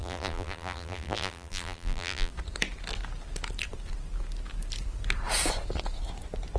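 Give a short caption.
Close-miked eating sounds of soft taro-paste crepe cake with cream: wet chewing, lip smacks and many short mouth clicks throughout, with a few louder smacks.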